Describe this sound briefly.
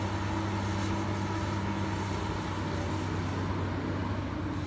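Komatsu PC200 hydraulic excavator's diesel engine running steadily as it digs, its pitch shifting slightly with the hydraulic work.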